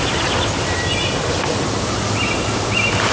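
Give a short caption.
Spring woodland ambience: scattered short bird chirps over steady low background noise, with three sharp clicks spread through.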